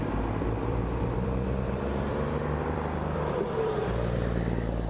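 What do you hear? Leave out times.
Heavy diesel trucks driving past one after another, their engine notes stepping up and down as they change gear.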